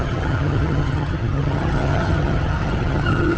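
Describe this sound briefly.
City street traffic: a steady low rumble of passing cars and engines.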